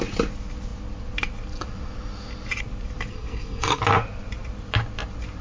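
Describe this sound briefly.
Small clicks and scrapes of a clear plastic fidget spinner case being handled and worked at with a small screwdriver.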